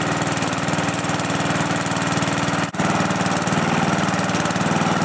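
Lawn Chief riding mower's 11 hp engine running steadily with a fast, even beat, freshly started off the starter, with a split-second break in the sound about three seconds in.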